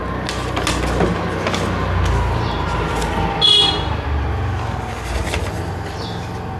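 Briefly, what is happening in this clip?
A sheet of paper being handled and creased into folds: scattered crackles and taps over a low background rumble.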